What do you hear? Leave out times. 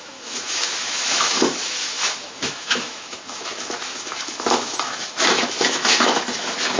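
Handling noise as cardboard-tube fireworks are picked up and set down on a pile: scattered rustling and light clicks and knocks.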